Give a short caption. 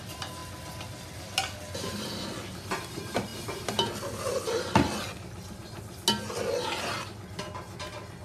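Metal spoon scraping and clinking against a metal cooking pot as leftover chicken qorma is scraped in and stirred, with repeated sharp clinks over a steady low sizzle of the curry frying in the pot.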